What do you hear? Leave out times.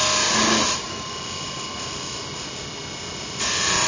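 Pedestal disc sander running.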